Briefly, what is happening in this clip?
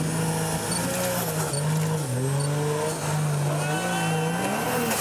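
Nissan Patrol Y61 4x4's engine working under load as it crawls up a steep rocky climb. Its revs rise and fall with the throttle.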